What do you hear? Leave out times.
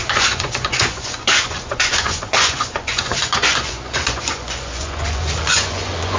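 Screwdriver driving screws back into a VCR's metal tape-mechanism chassis: scattered small clicks and ticks over a steady hiss.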